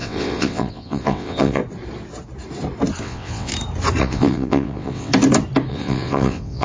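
Rubber fuel hoses being pushed back onto a diesel fuel filter housing by hand, and a spring hose clamp being worked with slip-joint pliers: scattered faint clicks and knocks, a few sharper ones around the middle and near the end.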